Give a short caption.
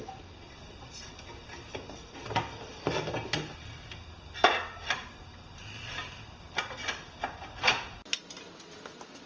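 Scattered metallic clinks and knocks as the sheet-metal shroud of a Briggs & Stratton mower engine is set in place and handled.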